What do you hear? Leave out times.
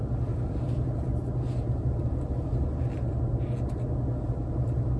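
GMC Canyon's big four-cylinder engine (2.7-litre turbo) running, heard from inside the cab as a steady low hum; this engine is rough and loud, heard all the time.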